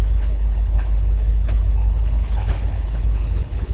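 Norfolk Southern freight train's covered hopper cars rolling past: a steady low rumble, with sharp wheel clicks about once a second.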